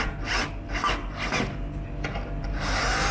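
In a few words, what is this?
cordless drill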